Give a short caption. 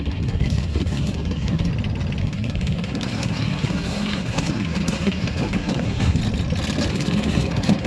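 Yanmar 3T diesel boat engine running steadily on a test run, an even low hum.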